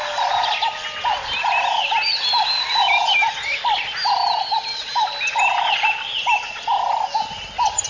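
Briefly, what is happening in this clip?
Forest birds chirping and whistling.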